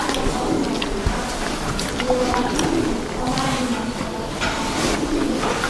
hupperdange, farm yard, pig shed
Inside a pig shed on a local farm yard. A pig peeing, a water bucket, pig mouth sounds and some talking visitors.
Hupperdange, Bauernhof, Schweinestall
In einem Schweinestall auf einem regionalen Bauernhof. Ein Schwein lässt Wasser, ein Wasserkübel, Geräusche vom Schweinemaul und einige sprechende Besucher. Aufgenommen von Pierre Obertin während eines Stadtfestes im Juni 2011.
Hupperdange, ferme, porcherie
Dans la porcherie d’une ferme de la région. Un cochon urine, un seau d’eau, le bruit de la gueule du cochon et la discussion de quelques visiteurs.
Enregistré par Pierre Obertin en mai 2011 au cours d’une fête en ville en juin 2011.
Project - Klangraum Our - topographic field recordings, sound objects and social ambiences